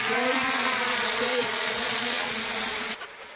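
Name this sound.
drone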